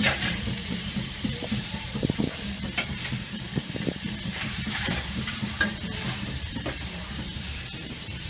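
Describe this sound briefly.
Beef steak sizzling steadily as it fries in hot oil in a pan, with a low steady hum underneath and a few light clicks.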